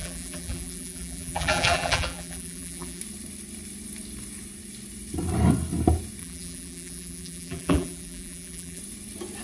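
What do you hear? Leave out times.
Sliced onions frying in butter in a frying pan, a steady sizzle, with a few knocks and clatters of kitchen utensils.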